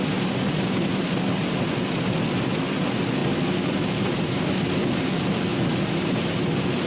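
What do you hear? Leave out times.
Torrential rain falling hard on a car's roof and windshield, heard from inside the cabin as a steady, dense hiss.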